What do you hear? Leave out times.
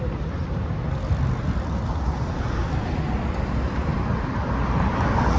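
City street traffic noise.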